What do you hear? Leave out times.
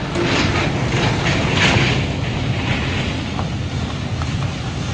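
A diesel cargo truck approaching and passing close by on a loose gravel road.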